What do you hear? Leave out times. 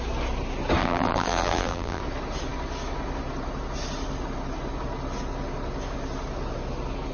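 Diesel engine of a 2015 HOWO 420 hp tractor unit running.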